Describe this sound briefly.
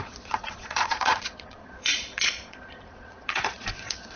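A screwdriver and small screws clicking and clattering against a laptop's plastic bottom case as the back screws are undone and lifted out, with screws dropped into a plastic parts box.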